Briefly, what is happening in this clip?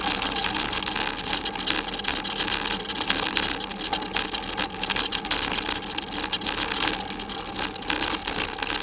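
Steady rumble and rattle of a bicycle ride over a rough forest dirt and gravel track. The tyres roll over the uneven ground and the mounted camera is jolted by it, with constant fine rattling throughout.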